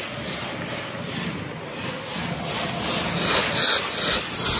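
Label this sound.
pyrotechnics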